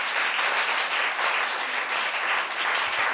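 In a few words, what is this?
applause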